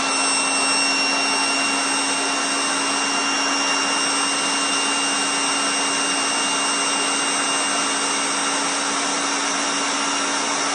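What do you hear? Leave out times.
Intex AC electric air pump running steadily as it inflates an exercise ball, an even motor whine over a rush of air.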